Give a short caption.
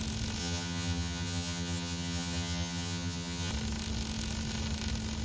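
Robotic arc welding on a steel beam.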